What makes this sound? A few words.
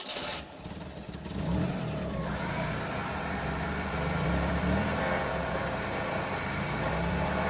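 winch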